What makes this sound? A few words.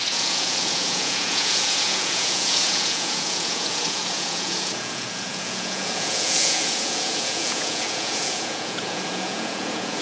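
frying oil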